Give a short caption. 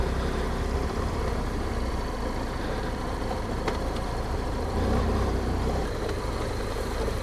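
Adventure motorcycle engine running at low speed on a dirt track.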